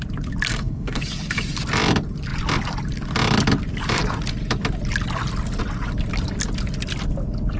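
Small waves slapping and splashing against the hull of a wooden outrigger boat, over a steady low rumble, with scattered small knocks.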